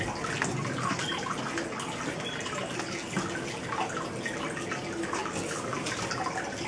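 Steady dripping and trickling of water, many small drips close together.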